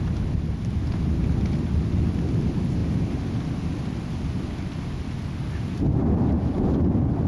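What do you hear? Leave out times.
Thunder rolling and rumbling almost without a break during a night thunderstorm, over steady rain.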